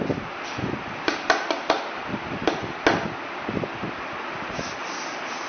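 About six sharp taps and knocks of a hand on a bed laptop stand's wooden top, bunched between about one and two and a half seconds in, over a steady hiss of handling and wind noise on the microphone.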